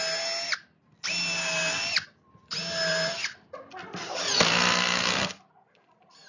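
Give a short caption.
Cordless drill/driver running in five short bursts. The first three are steady runs drilling pilot holes in a wooden rail. The last two are uneven runs driving wood screws into those holes.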